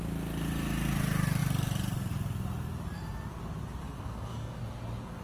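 A motor vehicle's engine passing by, swelling to its loudest about one and a half seconds in and then easing off into a low steady hum.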